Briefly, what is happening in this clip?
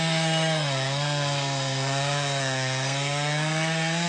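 Stihl MS 881 two-stroke chainsaw bucking a thick log.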